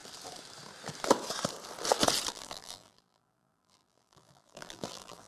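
Plastic shrink wrap being torn and crumpled off a cardboard box of trading cards: a crinkling rustle with sharp crackles for about three seconds. After a short pause comes a briefer rustle as the box is opened.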